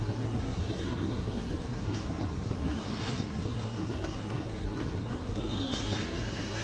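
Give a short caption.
Chekkalu deep-frying in a black iron kadai of hot oil: a steady sizzling bubble, with a metal slotted ladle scraping and clinking against the pan.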